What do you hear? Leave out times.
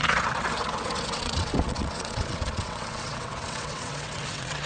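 ATV engine running while towing a sofa.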